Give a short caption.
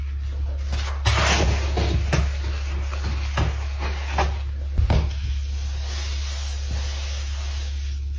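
Microfibre cloth rubbing and wiping cleaning foam across a glass cooktop, in a run of uneven strokes.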